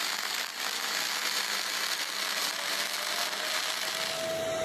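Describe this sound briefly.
Dual-shield flux-core wire welding arc on clean steel, crackling steadily as the bead is run.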